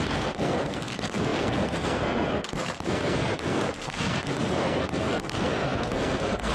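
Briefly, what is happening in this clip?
Fireworks going off in a dense, continuous barrage of bangs and crackles.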